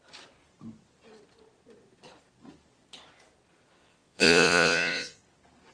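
A woman's loud burp lasting about a second, about four seconds in.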